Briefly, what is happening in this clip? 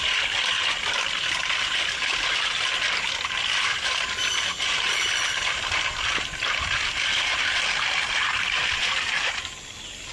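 Snail shells clicking and rattling against each other and a stainless steel basin as they are scrubbed by hand under running hose water.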